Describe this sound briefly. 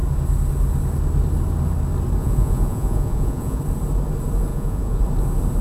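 Ford Mustang driving slowly, its engine and tyre noise picked up inside the cabin as a steady low hum.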